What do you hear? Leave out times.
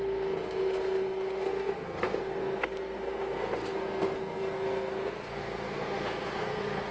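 Engine-driven homemade log splitter running steadily while a birch round is forced onto its wedge, the wood cracking and splintering as it splits.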